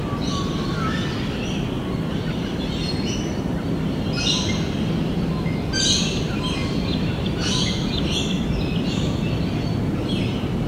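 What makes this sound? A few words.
bird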